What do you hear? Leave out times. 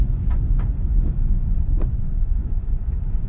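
Car driving through heavy rain: a steady low road rumble of engine and tyres with an even hiss over it. A short sharp tick sounds now and then.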